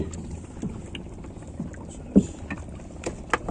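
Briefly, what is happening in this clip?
A fishing net being hauled by hand over the gunwale of a wooden boat: irregular light knocks and rustles as net and rope drag against the wood.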